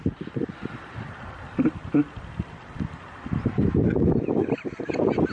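Soil and leafy tops rustling and crackling as parsnips are pulled up by hand, busiest in the second half, with a short laugh from the gardener near the end.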